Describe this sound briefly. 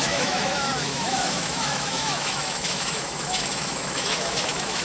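Indistinct chatter of many men's voices talking over one another.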